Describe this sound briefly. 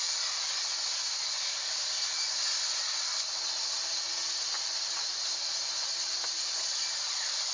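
Sawmill band saw running and cutting through mahogany timber: a loud, steady hiss of the blade in the wood over a continuous machine hum.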